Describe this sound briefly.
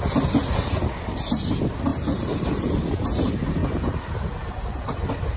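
Great Western Railway Networker Turbo diesel multiple unit moving past along the platform, its underfloor diesel engines running and its wheels clattering over rail joints.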